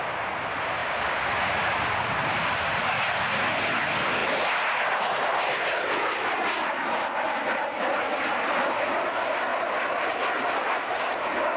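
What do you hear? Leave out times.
F-16 fighter's Pratt & Whitney F100 turbofan running in a display flight, a loud continuous jet roar.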